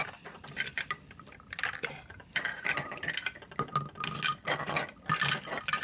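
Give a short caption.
Hard plastic toy fruit pieces clacking and tapping against each other, the toy knife and the table, in many separate knocks. Between them come several short rasps as the hook-and-loop halves of the toy fruit are pulled apart and pressed together.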